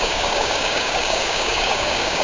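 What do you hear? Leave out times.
Creek water spilling over a low weir.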